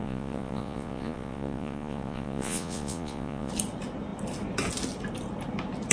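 Eating sounds of a mukbang: soft wet smacks and clicks of chewing pasta, with a fork working in a foil tray. A single sharp knock comes near the end.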